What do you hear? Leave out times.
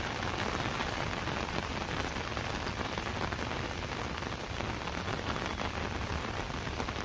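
Steady rain falling.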